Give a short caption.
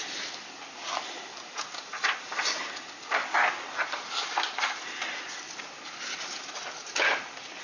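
Paper rustling as the pages of a paperback book are flipped and turned by hand.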